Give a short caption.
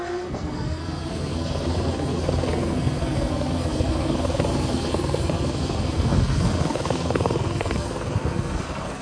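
A race car passes at speed.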